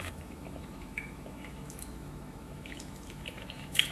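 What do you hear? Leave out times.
A person chewing and biting deshelled seafood in butter sauce, close to the microphone: scattered wet mouth clicks and smacks.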